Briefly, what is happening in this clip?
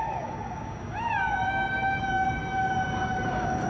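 Distant people whooping at midnight on New Year's Eve: several overlapping rising-and-falling "woo" calls.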